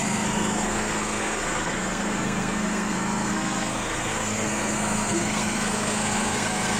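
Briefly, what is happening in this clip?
A few faint clicks.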